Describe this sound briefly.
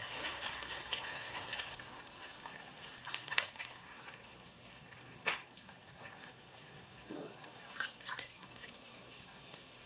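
Pot of sesbania-leaf sambar simmering: scattered bubbles popping over a steady low rumble.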